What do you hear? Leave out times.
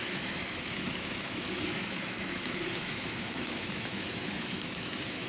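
N-scale model passenger train rolling past: a steady rattling hiss with many fine clicks from the cars' wheels on the track.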